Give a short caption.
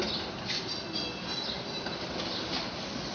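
TTC streetcar running past on the rails.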